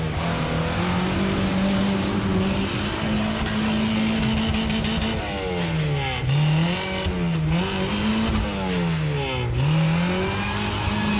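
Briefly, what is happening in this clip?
Off-road 4x4 engine held at high revs with the wheels spinning in loose sand, the revs dropping and climbing again several times.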